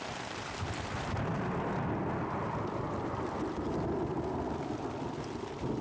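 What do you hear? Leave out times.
Steady heavy rain.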